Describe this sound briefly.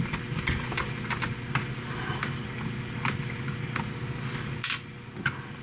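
Small metal clicks and taps of a Pentax K1000's bottom-plate screws and cover being handled as the bottom cover is taken off.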